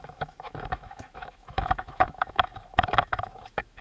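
Handling noise from a GoPro camera on its tripod being moved and set down: a quick, irregular run of knocks and clicks, busier from about two seconds in, over a steady tone.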